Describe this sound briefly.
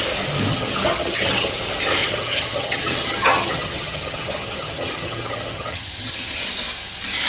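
Diced potatoes sizzling as they fry in oil in a metal kadai, with a metal spatula scraping and clicking against the pan as they are stirred.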